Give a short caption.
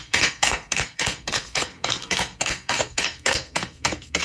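A deck of tarot cards being shuffled by hand.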